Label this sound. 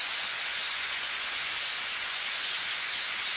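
hair dryer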